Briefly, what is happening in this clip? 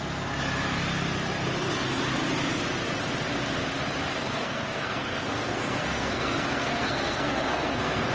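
Dense motorbike and scooter street traffic.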